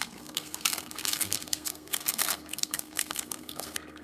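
Close-miked crunching and chewing of chocolate-filled biscuits, mixed with the crinkle of plastic biscuit wrappers. The crackles come thick and fast and thin out near the end.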